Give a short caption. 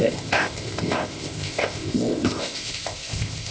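Diced potatoes, onions and bell peppers sizzling in avocado oil in a cast-iron skillet, while a spatula stirs them with repeated scraping strokes against the pan.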